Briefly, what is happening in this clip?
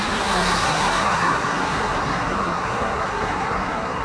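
Steady road traffic noise, with vehicles passing now and then that make it swell and fade.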